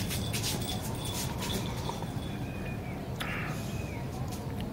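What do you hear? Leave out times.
Light tapping and pattering of a puppy's claws on a concrete floor as it scampers and jumps in play.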